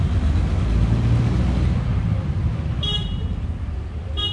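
Street traffic rumbling as a vehicle passes, with two short high-pitched toots, one about three seconds in and another just over a second later.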